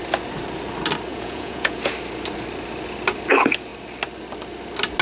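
Plastic buttons on an AT&T 5655 answering machine base being pressed, a string of irregular clicks with the loudest cluster about three and a half seconds in, over a faint steady hum.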